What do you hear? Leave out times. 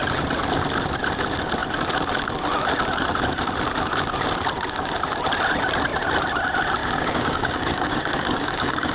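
Onboard sound of a Traxxas Slash RC truck driving over gravel.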